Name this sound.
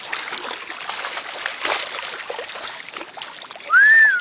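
water splashing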